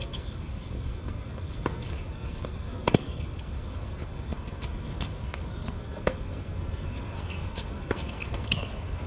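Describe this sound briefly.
Tennis ball being struck by rackets and bouncing on the court.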